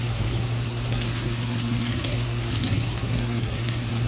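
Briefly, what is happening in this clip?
Steady low machine hum with a constant hiss from the dip-tank equipment of a hydrographics shop.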